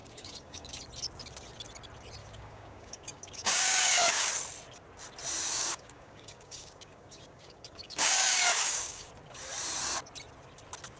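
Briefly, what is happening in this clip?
Cordless drill running in the timber frame in four pairs of bursts.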